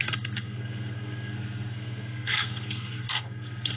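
Handling noise from a plastic trick-or-treat lantern turned in the hand: a few light clicks near the start, a short scrape about two and a half seconds in, and a sharp click a little after three seconds, over a steady low hum.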